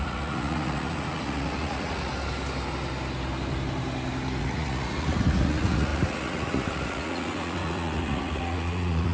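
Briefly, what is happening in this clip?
Jeep Gladiator Mojave's engine pulling at crawling speed up a steep dirt obstacle, its note rising and falling in steps with the throttle.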